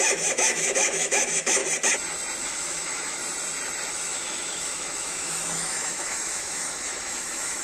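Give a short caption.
Jeweller's piercing saw cutting through a silver ring.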